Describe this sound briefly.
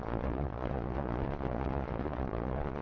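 Wind buffeting an action camera's built-in microphone: a loud, steady rumbling rush with constant flutter.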